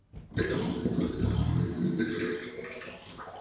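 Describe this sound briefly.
Water gushing up out of a water pump's open priming port and splashing onto a concrete floor as the pump is primed.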